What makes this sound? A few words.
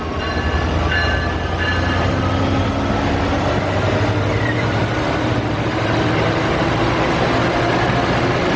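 train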